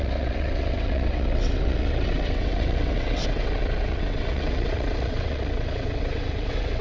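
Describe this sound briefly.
Steady low rumble of road traffic and engines, with a helicopter coming in to land overhead.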